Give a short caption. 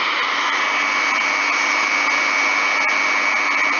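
Hot-air plastic welder running, its fan blowing a steady rush of air with a steady high whine.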